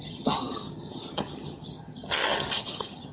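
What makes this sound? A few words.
rooster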